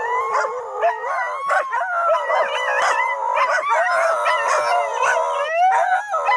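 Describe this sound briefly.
Two dogs howling together in long, wavering, overlapping howls, with another dog barking and yipping in short sharp bursts all through.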